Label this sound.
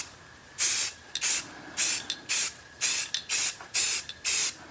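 spray paint can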